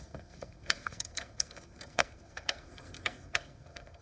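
Ratchet with an E-Torx E10 socket clicking in uneven single clicks, about ten of them, as the fasteners of the Ecotec 1.4L's exhaust camshaft position actuator solenoid are worked loose.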